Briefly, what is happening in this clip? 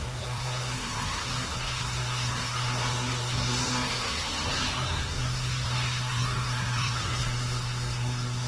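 FW200 RC helicopter's direct-drive electric motor and main rotor in low flight.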